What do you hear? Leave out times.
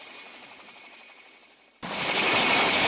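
Helicopter turbine engine running: a loud, steady roar with a high whine.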